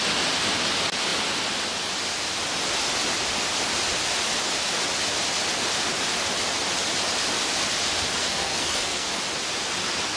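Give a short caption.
Waterfall: white water rushing steadily down stepped rock ledges and falling as a tall curtain. The level dips and rises slightly a few times.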